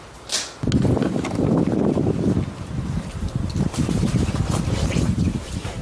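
Low, rough rustling and buffeting noise from moving through bramble undergrowth, starting suddenly about a second in and going on unevenly.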